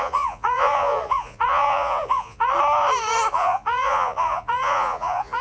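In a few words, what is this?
baby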